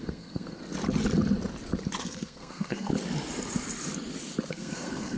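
Shallow river water splashing and lapping at a gravel bank, with scattered knocks and crunches of footsteps on wet gravel in the shallows.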